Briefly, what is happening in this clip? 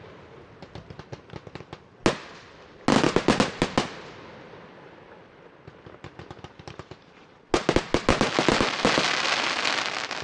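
Aerial fireworks display.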